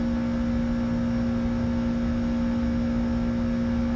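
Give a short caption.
2013 Trane XB13 4-ton heat pump outdoor unit running steadily: a constant compressor hum with a strong, even tone over a low rumble.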